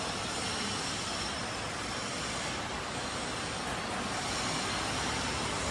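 Steady, even rushing noise of a large factory hall, with no distinct knocks, strikes or voices.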